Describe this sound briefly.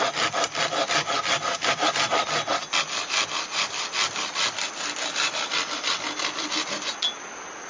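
Hand saw cutting a bamboo pole with rapid, steady back-and-forth strokes.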